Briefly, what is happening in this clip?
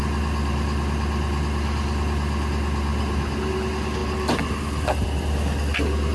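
Hydraulic outriggers of a 2012 Ford F550 bucket truck lowering, over its 6.7 Power Stroke diesel running steadily.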